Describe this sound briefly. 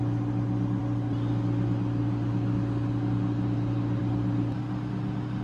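Tor-M2 air-defence vehicle's engine running with a steady hum. The sound cuts abruptly several times between louder and quieter stretches.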